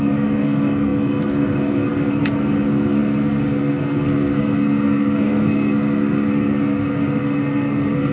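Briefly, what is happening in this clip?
Inside the cabin of an Airbus A321 in the climb: the steady drone of its jet engines, with a hum of several steady tones over the rushing air.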